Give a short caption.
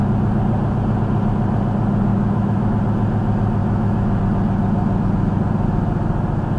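Steady in-cabin road and engine noise of a car cruising at about 40 mph: a constant low drone with tyre hum that does not change in level.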